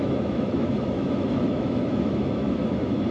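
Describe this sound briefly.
Ram 1500 Classic pickup's engine idling steadily, heard from inside the cab. Four sharp clicks come through it as the center console lid and compartments are opened and shut.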